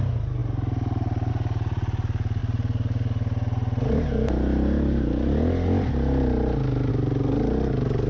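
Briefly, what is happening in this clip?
Off-road dirt bike engine running under throttle, its pitch dipping and climbing again several times as the rider works it up a muddy, rutted trail.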